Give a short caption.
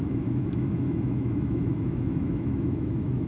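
Cabin noise inside a Boeing 737-800: a steady low rumble of the engines and airflow.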